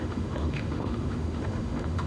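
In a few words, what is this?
chewing chips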